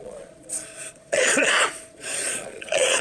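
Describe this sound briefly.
A person coughing.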